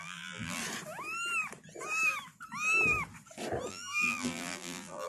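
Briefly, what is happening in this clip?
Young kittens meowing over and over, calling for their mother.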